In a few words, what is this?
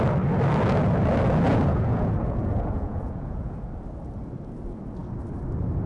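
jet engine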